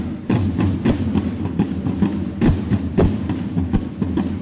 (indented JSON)
{
  "title": "Feltre (Belluno) Italy",
  "date": "2010-08-16 23:01:00",
  "description": "Palio di Feltre (7 agosto 2010): tamburi e rullanti accompagnano gli sbandieratori delle contrade.",
  "latitude": "46.02",
  "longitude": "11.91",
  "timezone": "Europe/Berlin"
}